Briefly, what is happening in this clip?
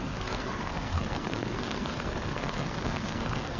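Steady rain falling on a wet city street and hitting an umbrella held overhead. It makes an even hiss scattered with many small drop ticks.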